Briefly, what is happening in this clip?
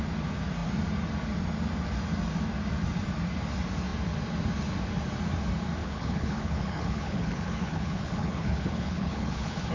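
Steady low roar of the gas burners and blowers of a glassblowing studio, with a hand-held gas torch playing its flame on a black glass cane.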